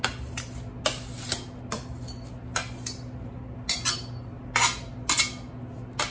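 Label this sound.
utensils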